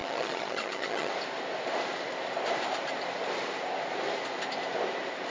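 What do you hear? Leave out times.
JR Shikoku 2000-series diesel tilting express running at speed, heard from the driving cab: a steady running rumble of wheels on rail with engine drone, with faint, irregular clicks of rail clatter.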